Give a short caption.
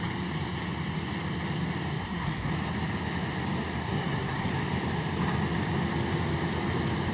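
FMWorld Ruilong rice combine harvester running as it cuts paddy, a steady engine drone.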